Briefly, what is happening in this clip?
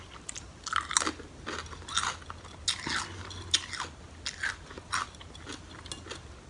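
A person chewing a mouthful of cold cut combo sub sandwich with lettuce, onion and pickle, close to the microphone: many small, irregular crunches and wet mouth clicks.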